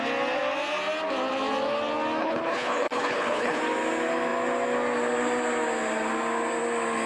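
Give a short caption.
Sport-bike engines at a drag strip.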